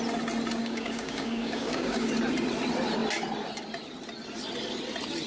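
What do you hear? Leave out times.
Jhalmuri (spiced puffed rice) being shaken in a lidded steel tin: a fast, continuous rattle of the puffed rice against the metal.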